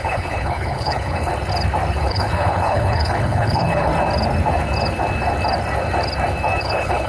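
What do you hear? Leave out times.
Large-scale model Shay geared locomotive and its train running on the garden track, the wheels and gearing clattering and growing louder as it comes closer.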